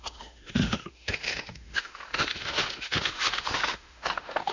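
Foil zip pouches of freeze-dried macaroni and cheese crinkling and rustling as they are handled and packed into a plastic storage bin, a string of irregular crackly rustles.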